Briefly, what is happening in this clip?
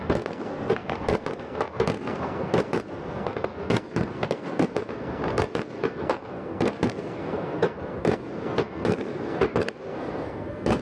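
Fireworks going off.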